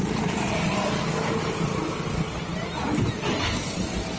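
A motorcycle passing close by, its engine sound fading away over the first couple of seconds, leaving steady road traffic noise.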